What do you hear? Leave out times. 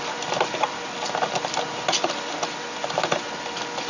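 Hand-stitching a leather sheath: a needle pushed through the stitching holes and thread drawn tight, giving irregular small clicks and ticks, with a faint steady hum underneath.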